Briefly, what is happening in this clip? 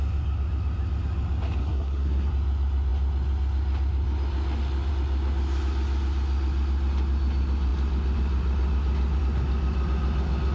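ZCU-30 diesel locomotive No. 6352 approaching slowly with its coaches, its engine giving a steady, deep rumble that grows slowly louder as it draws near.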